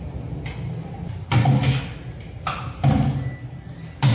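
Steel ladle and spoon knocking against a stainless steel pot: about five sharp metal clanks at uneven intervals as the tempering is tapped out and stirred in.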